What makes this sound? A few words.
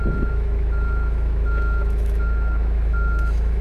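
forklift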